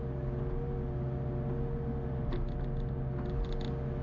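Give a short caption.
Hitachi ZX48U mini excavator's diesel engine and hydraulics running steadily as the arm and bucket dig a trench through wet mud.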